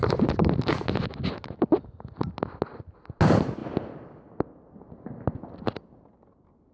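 3-inch Red Wave fireworks shell going off on the ground: a rapid string of sharp pops and crackles that thins out, one louder bang about three and a half seconds in, then a few scattered pops before it stops about six seconds in.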